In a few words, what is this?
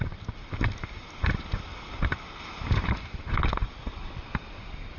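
footsteps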